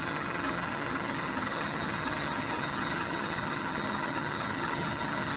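Adhesive-label flexo printing machine with die cutter running: a steady, dense mechanical clatter, with one short thump near the end.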